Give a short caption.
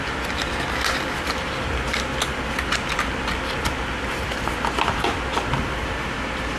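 Hands handling packaging.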